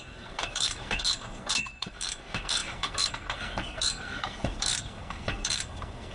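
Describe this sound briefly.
Hand ratchet wrench clicking repeatedly in irregular runs as a bolt is tightened by hand, the pawl ratcheting on each back-swing of the handle.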